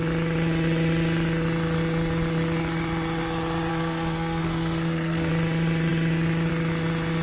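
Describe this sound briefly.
Small petrol engine of a handheld garden power tool running at steady high revs.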